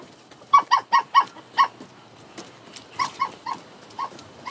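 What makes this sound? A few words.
dog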